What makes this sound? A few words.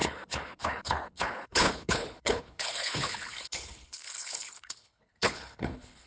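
knife chopping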